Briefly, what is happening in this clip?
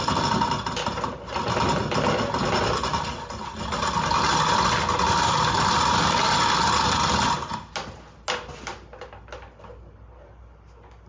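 Chain hoist lowering a lawn tractor's V-twin engine.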